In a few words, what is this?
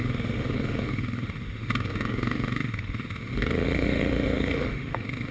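quad bike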